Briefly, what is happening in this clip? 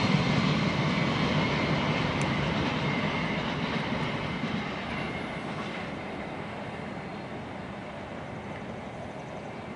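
Freight train's cars rolling past on the rails, the wheels clattering steadily.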